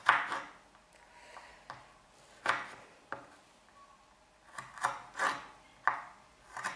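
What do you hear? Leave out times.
Kitchen knife slicing fresh ginger into thin strips on a wooden chopping board, about a dozen separate cuts.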